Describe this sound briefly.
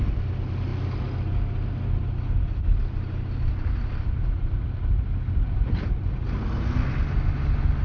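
Diesel tractor engine pulling hard under load while ploughing with a mounted reversible plough: a steady drone with a strong low hum.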